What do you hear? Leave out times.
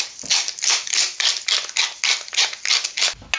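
Sliced bell peppers, garlic and spring onion being added to a cast iron skillet and stirred with a wooden spatula.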